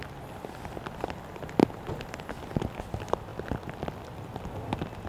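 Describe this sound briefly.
Burning pile of paper ballots crackling, with irregular sharp pops over a steady low hiss.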